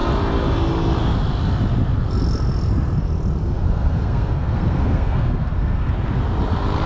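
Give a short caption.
Road traffic during city driving.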